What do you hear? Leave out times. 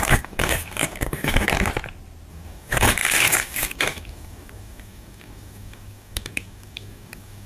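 Kinder Joy egg being unwrapped by hand: the foil seal peeled off the plastic egg half and a small plastic wrapper torn open, crinkling and tearing in bursts.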